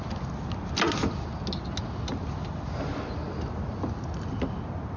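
Screwdriver working at plastic fasteners in a pickup's engine bay: one sharp snap about a second in, then a few light clicks of plastic parts being handled, over a steady low rumble.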